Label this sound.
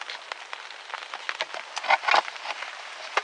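rustling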